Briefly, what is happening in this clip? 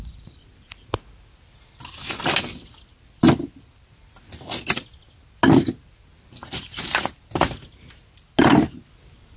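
A fire being laid in a heating boiler's metal firebox: several sharp knocks of wooden kindling blocks.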